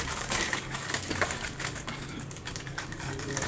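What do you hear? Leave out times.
Handling clicks and rustling as an air spray gun is fitted to a coiled air hose.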